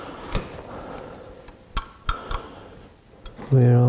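A few light, sharp clicks, spread out, of small hand tools against the wood as the walls of a groove are cleaned up with a knife. Near the end comes a short hummed voice that falls in pitch.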